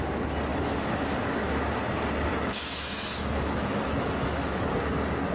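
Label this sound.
passenger train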